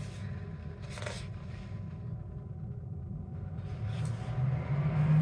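A home heating system kicking on: a low hum that swells about four seconds in. Paper rustles of coloring-book pages being turned sound a few times over it.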